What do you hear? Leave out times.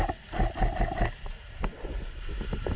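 Rumbling handling and movement noise on a body-worn camera.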